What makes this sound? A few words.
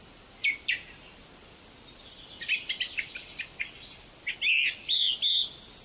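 insects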